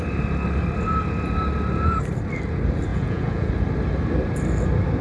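Steady rumble of a vehicle travelling on a road, engine and road noise, with a faint thin high tone that stops about two seconds in.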